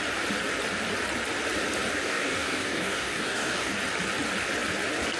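Steady rushing hiss of a nearby mountain stream flowing. Near the end there is a short sip from a cup.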